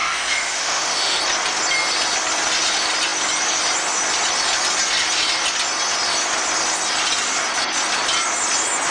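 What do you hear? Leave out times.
Hegenscheid 105 underfloor wheelset lathe cutting the rim of a railway wheel.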